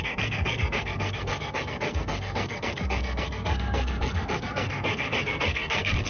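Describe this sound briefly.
A dog panting fast and rhythmically, heard close up from a camera worn by the dog, over a steady low rumble.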